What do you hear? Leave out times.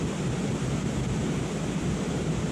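Steady rush of river rapids.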